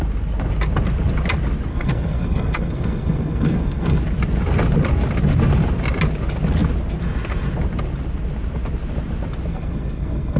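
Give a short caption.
Heard from inside a vehicle driving slowly over a rough dirt trail: a steady low rumble from the engine and tyres, with frequent clinks, rattles and knocks as it jolts over ruts.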